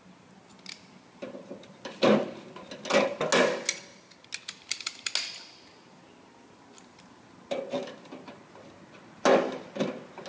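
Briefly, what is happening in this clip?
Hand pop-rivet gun fastening a metal downpipe pop to a steel quad gutter: irregular sharp metallic clicks and snaps in clusters.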